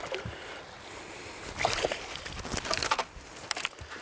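Lake water slapping against a bass boat's hull, with wind on the microphone and scattered knocks and rattles; the loudest come in a cluster about two seconds in and another about three seconds in.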